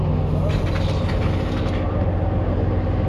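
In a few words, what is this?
truck engine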